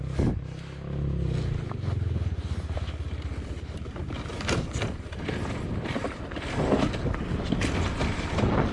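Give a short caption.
Enduro motorcycle engine running steadily at low revs, with scattered sharp knocks and scrapes over it.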